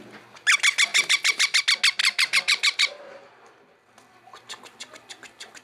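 Baby parrot giving a fast run of harsh squawks, about eight a second for two seconds or so, followed near the end by a fainter, softer run of calls.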